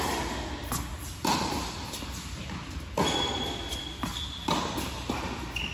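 A tennis rally on an indoor hard court: sharp pops of balls struck by rackets and bouncing off the court, the loudest hits coming about every second and a half, each with an echo from the large hall.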